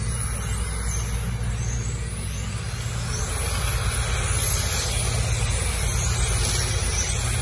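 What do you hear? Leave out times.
Radio-controlled cars running laps on a track, their electric motors whining high and sweeping up and down in pitch again and again as the cars speed up and slow for corners, over a steady low hum.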